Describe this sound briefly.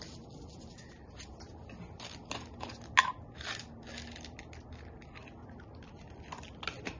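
Small dog crunching a treat.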